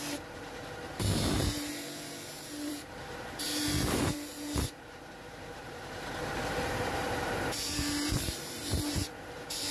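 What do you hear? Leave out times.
Ryobi benchtop belt-and-disc sander running with a steady hum, the edge of a curved board pressed to the spinning disc in repeated short grinding passes.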